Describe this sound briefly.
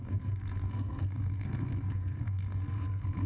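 Deep, steady rumble of wind buffeting and ride vibration picked up by a GoPro Hero 2 mounted on a moving bicycle's seat post.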